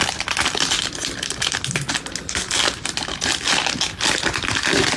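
Plastic wrapper of a Panini Mosaic baseball hobby pack crinkling and tearing as it is ripped open by hand, a dense run of crackles.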